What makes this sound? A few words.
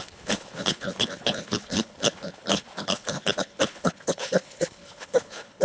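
pig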